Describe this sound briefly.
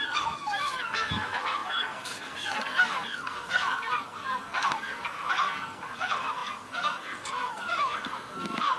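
A large flock of gulls calling all at once: many short, overlapping calls in a constant din, with no let-up.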